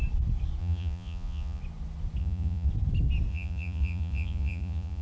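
A bird calling, with scattered faint chirps early on and then a quick run of about eight short, repeated chirps a little past halfway, over a steady low hum and rumble.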